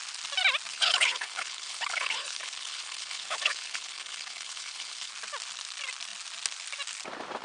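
Steady rain falling, with a handful of short chirping calls, the loudest about half a second in and fainter ones later.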